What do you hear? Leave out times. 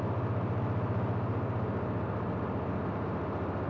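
Motor of a river-cruise boat running steadily under way, with a strong low hum.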